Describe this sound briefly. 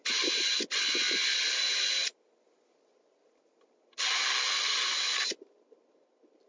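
Milwaukee Fuel brushless cordless drill run in many short bursts, its motor whine starting and stopping sharply, as holes are drilled through a PVC towfish body for the transducer mount.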